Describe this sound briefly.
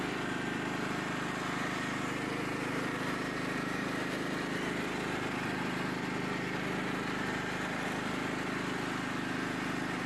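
John Deere LT155 lawn tractor's 15 hp Kohler Command single-cylinder OHV engine running steadily at full throttle as the tractor drives along.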